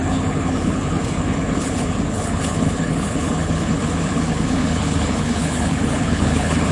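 Scania R580's V8 diesel engine pulling steadily under a heavy load of about 30 tonnes, a low, even drone.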